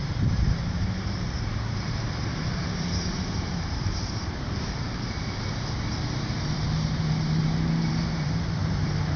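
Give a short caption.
Road traffic.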